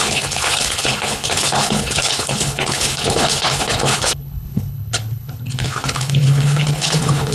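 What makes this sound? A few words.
chalk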